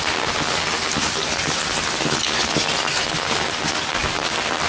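Steady rain falling on a wet street, an even hiss with scattered ticks of single drops, one sharper tick about two and a half seconds in.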